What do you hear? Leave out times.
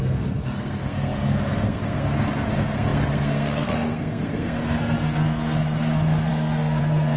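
Farm tractor engines, John Deeres among them, running steadily at low speed as the tractors pass one after another. The engine hum is steady.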